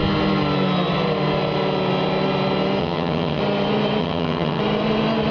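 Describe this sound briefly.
DJI Phantom quadcopter's motors and propellers humming steadily in flight, heard close-up from the camera mounted on the drone, with small shifts in pitch as the rotors adjust.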